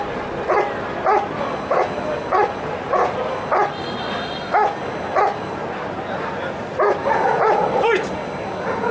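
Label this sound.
dog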